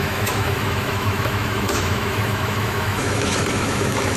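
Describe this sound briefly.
Hot oil in an electric deep fryer sizzling and crackling steadily as meatballs fry, over a low hum.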